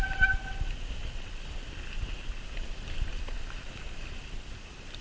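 Mountain bike rolling fast down a rough dirt trail: wind buffeting the microphone and a low rumble of the tyres and bike rattling over bumps. A short steady squeal sounds during the first second.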